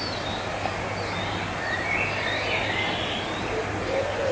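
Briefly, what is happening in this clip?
Garden birdsong.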